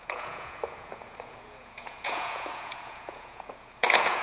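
Inline hockey play on a plastic tile rink floor: scattered clicks and taps of sticks and skate wheels, then a sudden loud, rough noise about four seconds in as play restarts from the faceoff.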